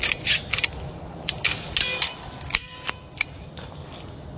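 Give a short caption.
Hand-squeezed cable-tie gun tightening zip ties onto chain-link fence.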